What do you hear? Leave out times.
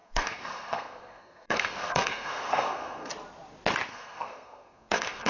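MP5-type submachine guns fired single shot by several shooters: about ten sharp shots at uneven spacing, each trailing off in a short echo.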